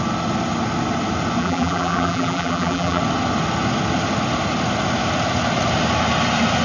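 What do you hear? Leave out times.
Yanmar AG600A rice combine harvester's diesel engine running steadily while it cuts and threshes the crop, growing gradually louder as the machine approaches.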